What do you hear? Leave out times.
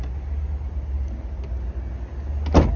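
A steady low rumble.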